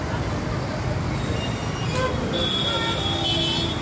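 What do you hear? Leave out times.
Busy street ambience: steady traffic and engine rumble under a crowd of people talking and calling out.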